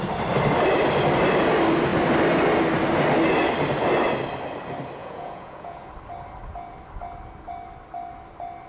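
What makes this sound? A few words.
level crossing bell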